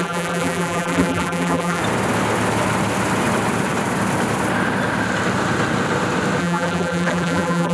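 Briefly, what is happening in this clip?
Palesse GS812 combine harvester running steadily while cutting and threshing wheat: a continuous engine-and-machinery noise with a faint steady whine over it.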